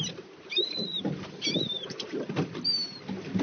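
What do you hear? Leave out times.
Seabirds calling.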